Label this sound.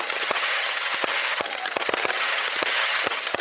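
fireworks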